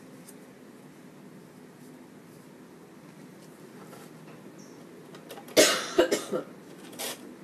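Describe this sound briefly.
Soft rustles and light taps of a paper template and fabric being handled and smoothed flat on a cutting mat.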